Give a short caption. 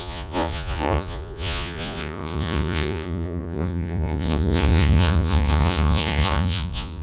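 Clear plastic bag crinkling and rustling in irregular bursts, over a low steady hum.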